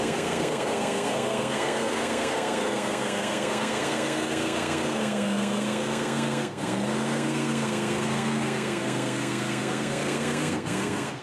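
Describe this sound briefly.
Lifted mud trucks on big tractor-tread tyres revving hard as they plow through water and mud, the engine pitch climbing and falling with the throttle.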